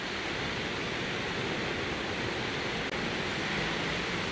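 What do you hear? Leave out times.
Steady rush of wind noise on the microphone of a moving motorcycle.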